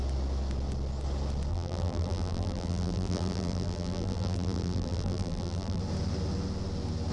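DHC-6 Twin Otter's PT6A turboprop engines and propellers running loud, heard from inside the cabin as the aircraft rolls along the runway after landing. The drone's pitch changes about three seconds in.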